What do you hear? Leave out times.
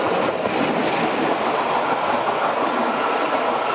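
Metre-gauge Rhaetian Railway train with a Ge 4/4 I electric locomotive and historic coaches running past.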